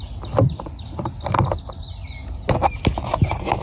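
Scattered sharp clicks and knocks, about six of them, from a screwdriver and small door-panel screws being handled and set down, with birds chirping faintly in the background.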